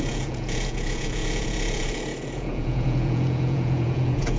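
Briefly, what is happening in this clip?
Motor vehicle engines running close by.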